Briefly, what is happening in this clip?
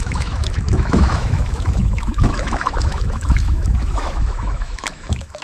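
Kayak paddle strokes in a shallow creek: blades dipping and splashing, with water dripping off them, under a low wind rumble on the microphone.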